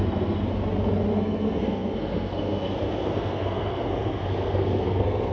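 Helicopter hovering, its rotor and engine making a steady low drone.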